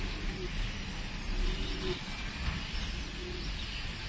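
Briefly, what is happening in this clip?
Outdoor background: a steady low rumble.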